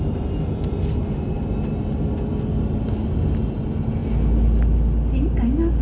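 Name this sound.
bus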